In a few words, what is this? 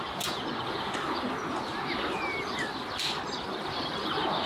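paper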